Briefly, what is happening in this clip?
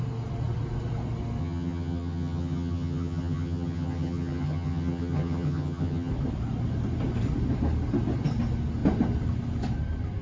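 Hankyu 8200 series electric train heard from inside the car while running.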